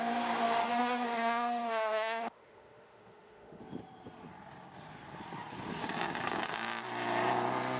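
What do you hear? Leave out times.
Rally car engines at full throttle: a Ford Fiesta RS WRC's turbocharged four-cylinder revs hard through a corner and holds high revs.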